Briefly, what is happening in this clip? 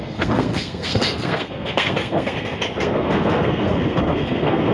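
Wheels of a moving train coach heard from its open door: a steady rumble with wind, and irregular clickety-clack clicks over the rail joints.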